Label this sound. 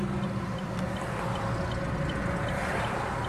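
car exhaust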